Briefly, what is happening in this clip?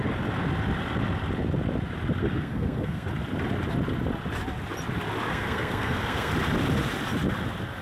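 Kubota M6040 SU tractor's diesel engine running steadily as the tractor drives along, heard from on board with some wind noise on the microphone.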